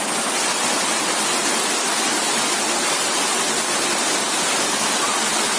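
Steady rush of flowing river water, a constant even hiss with no breaks.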